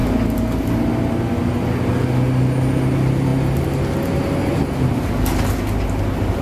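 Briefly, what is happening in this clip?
Interior sound of a Scania K94UB city bus under way: the 9-litre six-cylinder Scania DC9 diesel drones steadily with road noise.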